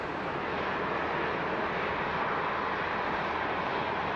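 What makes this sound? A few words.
jet engine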